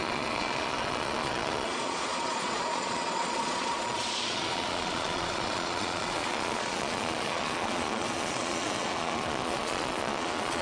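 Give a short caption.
Automatic pouch packaging line running: conveyor belts and packing machinery give a steady, dense mechanical rattle with a constant hum under it.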